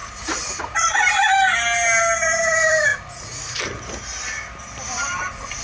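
An Aseel rooster crows once: a single long call of about two seconds, its pitch sagging slightly toward the end. A sharp knock follows, then a few short clucks.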